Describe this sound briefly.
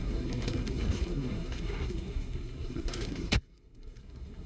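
Wind rushing over a helmet-mounted camera's microphone during a fast downhill mountain-bike descent, with tyres on dirt and frequent knocks and rattles from the bike over rough ground.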